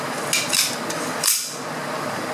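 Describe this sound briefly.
Metal tools and air-rifle parts clinking and knocking on a workbench as a screwdriver is set down and the rifle's stock is handled.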